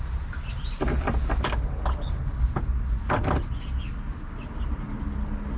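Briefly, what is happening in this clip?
Short metallic clicks and clinks of bolts, washers and an Allen key against a Goose-Gear rear seat platform as its bolts are started by hand.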